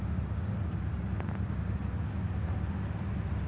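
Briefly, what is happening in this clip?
Steady low rumble of a moored passenger cruise boat's engines running, with a hiss of wind and sea above it.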